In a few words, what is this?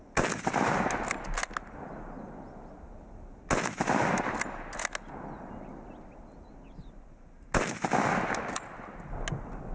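rifle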